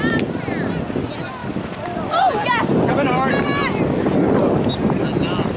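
Wind buffeting the microphone in a patchy rumble, with several short shouts from people on and around the soccer pitch, the loudest about two seconds in.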